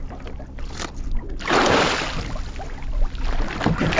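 Water splashing and sloshing as a hooked lemon shark swims at the surface against the boat's side. Quieter for the first second and a half, then a steady rush of water with wind on the microphone.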